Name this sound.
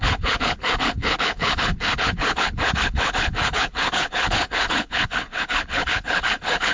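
hand saw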